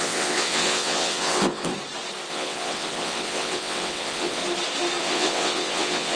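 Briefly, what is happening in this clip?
Dog treadmill running steadily under a pit bull.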